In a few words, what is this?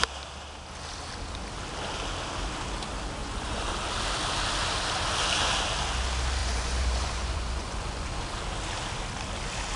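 waves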